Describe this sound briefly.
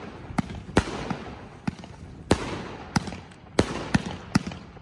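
A multi-shot firework cake, the Enigma CIG5008 with 186 shots from 20, 30 and 45 mm tubes, firing shot after shot in quick succession: sharp launch thumps and bursting stars with crackle.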